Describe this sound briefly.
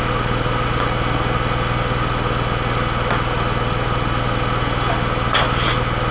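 A steady mechanical hum, with a few faint clicks scattered through it.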